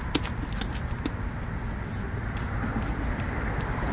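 A few light plastic clicks in the first second or so as the pump head of a hand-pump sprayer bottle is fitted and screwed down, over steady low background noise.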